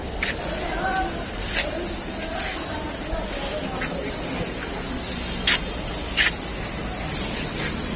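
Steady high-pitched chirring of insects, unbroken throughout, with a few faint clicks now and then.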